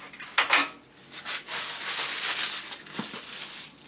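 Two sharp metal clinks, each with a brief ring, as steel tool-rest parts are set down, then a plastic bag rustling and crinkling for about two seconds.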